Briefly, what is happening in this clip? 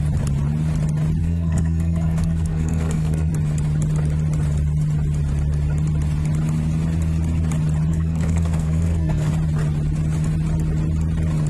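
Suzuki Jimny 4x4's engine running at a steady pitch, a loud low drone heard from inside the cab while driving.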